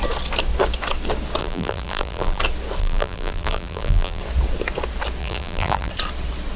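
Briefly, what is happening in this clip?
Close-miked eating of rice cake soup with glass noodles: wet chewing and small mouth clicks.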